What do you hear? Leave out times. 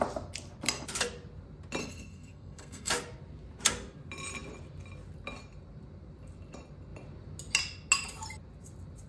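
A metal utensil clinking and scraping against a ceramic bowl while mashing avocado.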